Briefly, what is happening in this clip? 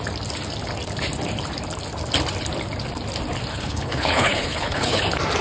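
Chicken curry simmering in a steel pot, with a soft liquid trickling and bubbling.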